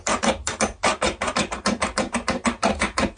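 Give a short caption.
Hand tools working on an old Peter Pan sewing machine's gears and fittings: a screwdriver and pliers on metal parts.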